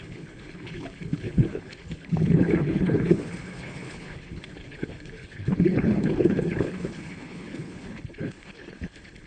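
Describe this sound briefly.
Scuba diver breathing through a regulator underwater.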